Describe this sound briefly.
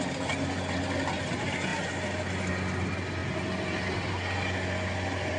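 Kubota rice combine harvester running steadily as it cuts and threshes, its engine hum growing louder as it comes closer.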